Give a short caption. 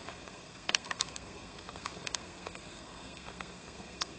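Small, sharp, irregular clicks of Miyuki Delica glass cylinder beads knocking together as fingers handle a strip of peyote-stitch beadwork and its thread.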